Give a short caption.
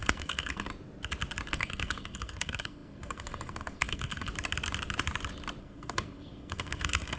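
Continuous typing on an O-ring-mounted KBDfans Tofu mechanical keyboard with a carbon fiber plate, stock unlubed Gateron Ink switches and EnjoyPBT keycaps, its case dampened inside with Sorbothane. The keystrokes run together in a steady stream, broken by a few short pauses.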